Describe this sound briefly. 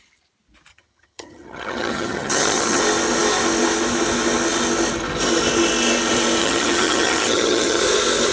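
A few faint knocks.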